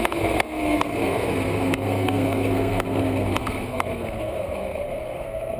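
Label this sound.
RC truck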